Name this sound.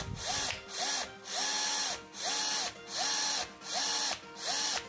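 cordless drill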